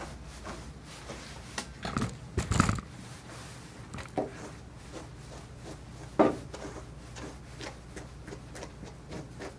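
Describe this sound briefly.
A grooming brush drawn over and over through a dog's long coat, making repeated scratchy rubbing strokes.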